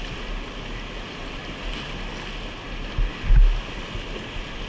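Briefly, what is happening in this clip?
Whitewater rapid rushing steadily nearby.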